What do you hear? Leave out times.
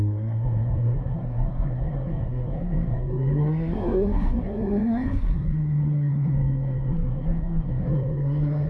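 Turbocharged Scion FR-S's flat-four engine driven hard around an autocross course, heard from inside the cabin: its pitch climbs under acceleration and falls back again and again as the driver shifts, lifts and brakes, with a faint high whistle near several of the peaks.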